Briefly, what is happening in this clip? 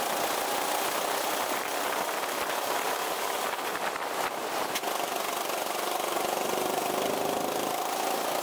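200cc rental go-kart engine running on track, its pitch rising and falling as the throttle opens and closes through the corners.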